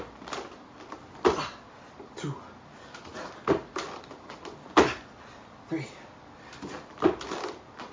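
A man grunting and breathing hard with effort through burpee reps, about once a second, with soft thuds of his hands and feet landing on foam floor mats.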